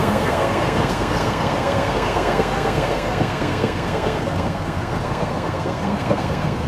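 Steady train running noise with a clickety-clack, as the toy locomotive rolls along its track.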